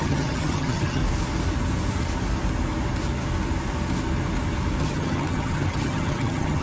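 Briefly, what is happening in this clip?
Road noise inside a moving car's cabin: a steady low rumble of tyres and engine, with a faint even hum above it.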